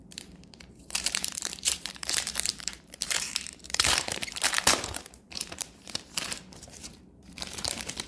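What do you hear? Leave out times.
Foil wrapper of an Upper Deck hockey card pack being torn open and crinkled by hand.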